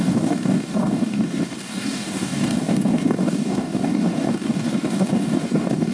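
Rain falling outdoors, with wind on the microphone: a steady rushing noise flecked with faint crackling.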